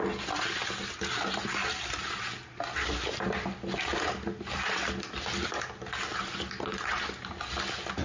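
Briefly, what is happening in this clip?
Sliced carrot coins coated in oil and soy sauce being tossed and mixed by hand in a dish. The pieces make a steady, irregular clatter of small clicks and knocks against the dish and each other.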